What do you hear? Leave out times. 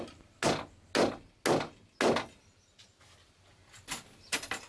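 Hammer driving nails into wooden planks and logs.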